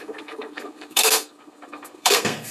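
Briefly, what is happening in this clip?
Bar clamps clinking and a wooden board knocking and sliding on a steel table-saw top as the clamped glue-up is taken apart and handled.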